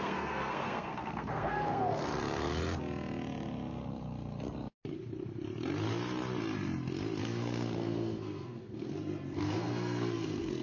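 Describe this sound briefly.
Motorcycle engines revving up and down during wheelies. First a large street motorcycle holds long rising and falling revs.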